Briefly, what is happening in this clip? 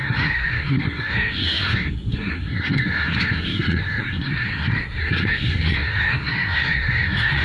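A large flock of birds calling continuously, a dense chatter of many overlapping calls, with frequent low thuds underneath.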